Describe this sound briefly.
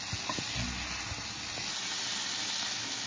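Indian mackerel shallow-frying in coconut oil, a steady sizzle.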